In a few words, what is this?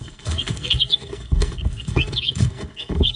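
chicks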